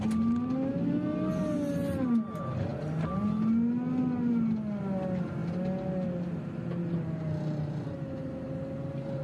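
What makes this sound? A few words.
wheel loader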